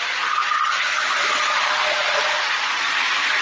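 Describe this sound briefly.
Dyson Ball Animal 3 upright vacuum running on a hard floor with its brush bar switched off: a steady hiss of suction that grows slightly louder.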